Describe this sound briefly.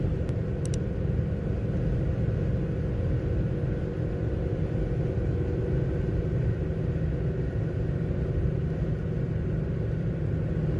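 Steady in-cabin noise of a car cruising at motorway speed: a continuous low rumble of tyres and engine with a faint steady hum.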